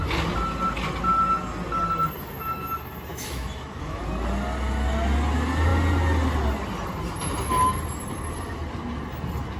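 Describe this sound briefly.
Peterbilt 320 automated side-loader garbage truck.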